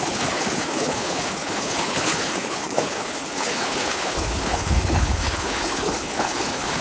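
Small waves lapping at a lake shore, a steady wash of water with faint splashes. A low rumble of wind on the microphone comes in about halfway through and fades a second or two later.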